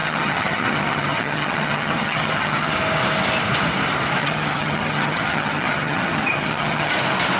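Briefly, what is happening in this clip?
Tractor-drawn Massey Ferguson conventional small square baler and Bale Baron bundler working, a steady mechanical clatter over the tractor's engine.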